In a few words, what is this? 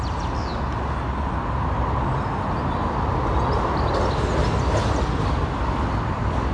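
locomotive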